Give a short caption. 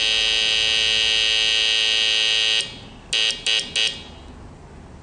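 Homemade Morse code oscillator keyed by a microswitch, sounding a buzzy, steady-pitched tone through a small loudspeaker.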